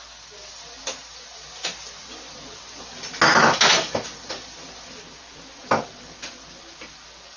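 Kitchenware being handled: a few light clicks, then a burst of clinking and knocking about three seconds in, and a single knock a couple of seconds later.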